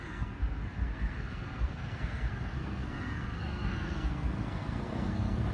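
Outdoor street ambience: a bird calls in short repeated calls about once a second over a low rumble. An engine hum builds near the end.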